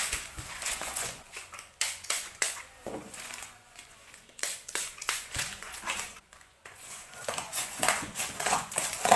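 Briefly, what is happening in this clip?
Plastic mailer and packaging crinkling and rustling as a parcel is cut open and unwrapped: courier pouch, taped cardboard and the plastic wrap around a pack of sticker paper. The crackling is dense and irregular.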